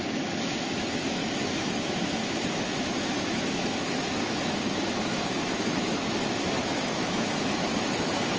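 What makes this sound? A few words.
river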